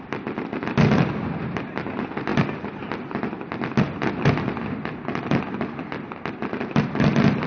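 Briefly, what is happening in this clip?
Aerial fireworks bursting overhead.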